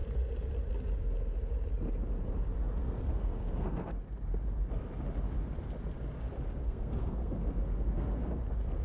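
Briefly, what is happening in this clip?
Wind buffeting the microphone while riding a Backfire Ranger X2 electric all-terrain skateboard: a loud, uneven low rumble.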